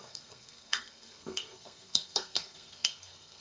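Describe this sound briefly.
Samosas deep-frying in hot oil in a kadhai on a low flame.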